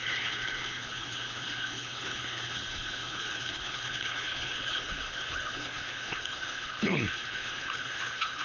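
Steady room hum and hiss. About six and a half seconds in, one short voice-like sound falls steeply in pitch, and a light click follows near the end.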